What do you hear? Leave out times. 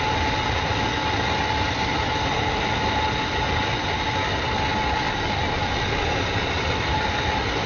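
Portable butane gas torch burning steadily: a continuous rushing hiss with a faint steady whistle running through it.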